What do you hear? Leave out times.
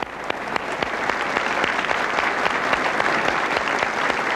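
A large seated audience applauding.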